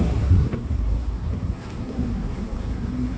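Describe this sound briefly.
A steady low rumble.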